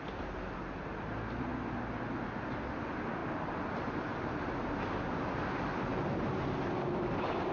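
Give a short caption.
Izukyu 100 series electric railcar KuMoHa 103 running along the line.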